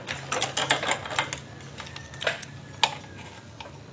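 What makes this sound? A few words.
wire handling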